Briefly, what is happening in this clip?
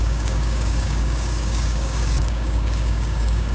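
Food sizzling and frying in a pan, over a steady low hum. The sound changes abruptly several times, as if from short clips cut together.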